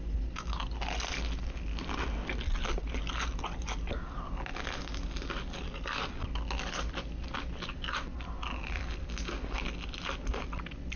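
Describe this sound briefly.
Crisp crunching bites and chewing of deep-fried Korean corn dogs with breadcrumb and potato-cube coatings: many irregular sharp crunches mixed with softer chewing.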